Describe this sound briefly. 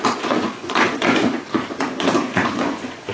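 A dog nosing among small plastic cups on carpet: scattered light taps and knocks as the cups are nudged, one tipped over.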